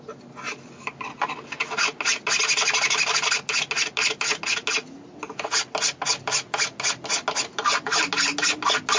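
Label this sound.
wood rasping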